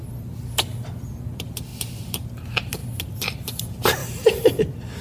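French bulldog puppy snoring softly in its sleep, a steady low rumble with faint scattered clicks. A quick cluster of three short, sharp sounds about four and a half seconds in is the loudest part.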